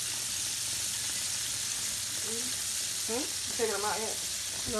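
Whole breaded fish deep-frying in a stainless steel pan of hot oil, a steady sizzle and bubbling that does not let up.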